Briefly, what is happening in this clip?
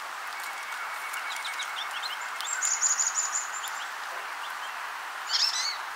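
Small songbirds calling around a winter feeder.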